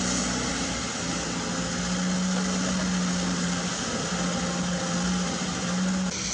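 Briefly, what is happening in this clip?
Caterpillar 320D2 GC excavator's diesel engine running steadily under working load, with a strong steady low hum and a wash of hydraulic and mechanical noise above it.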